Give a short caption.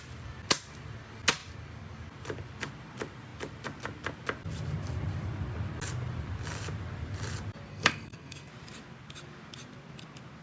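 Kitchen knife chopping vegetables on a plastic cutting board: sharp knocks of the blade on the board, scattered and now and then in quick runs, over a low steady hum.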